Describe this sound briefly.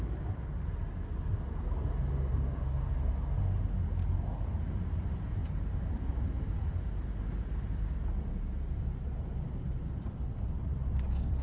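A car driving, its engine and tyres making a steady low rumble.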